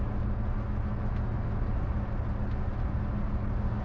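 Hyundai coach's engine and road noise heard from the driver's seat while cruising on an expressway: a steady low drone with a constant hum.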